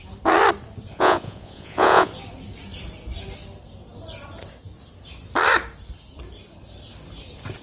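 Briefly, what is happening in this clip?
A young hand-raised crow cawing.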